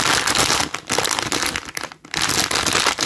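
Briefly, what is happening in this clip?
Shiny plastic candy packets crinkling as fingers squeeze and rub them, in irregular bursts with short pauses between.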